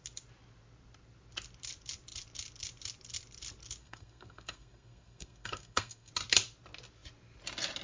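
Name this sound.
clicks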